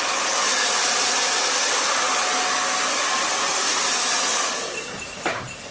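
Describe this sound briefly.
Handheld hair dryer blowing hair dry against a brush.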